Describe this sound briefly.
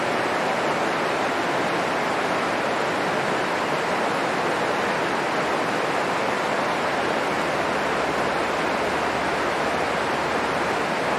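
Steady hiss of heavy rain falling.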